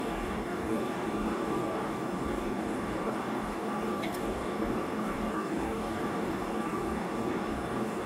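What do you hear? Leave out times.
Steady faint hiss with a low hum and a thin, faint tone: background room noise.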